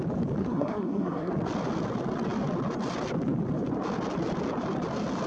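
Strong wind blowing on the microphone, a steady rushing rumble that surges in gusts, with no gull calls heard.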